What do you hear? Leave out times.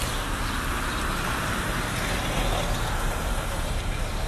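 Road traffic on a city street: a steady noise of passing vehicles.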